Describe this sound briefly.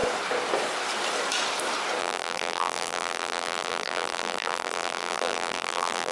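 Squid and basil stir-fry sizzling in a pot over high heat, with a wooden spatula scraping and clicking against the pot as it is stirred every so often.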